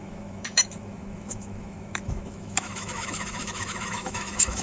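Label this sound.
whisk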